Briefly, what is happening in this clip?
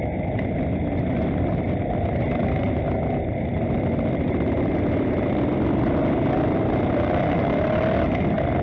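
Motorcycle engines running as a group of motorcycles moves off and rides along, heard from a camera mounted on one of the bikes: a loud, steady rumble whose engine pitch rises and falls a few times as the riders work the throttle.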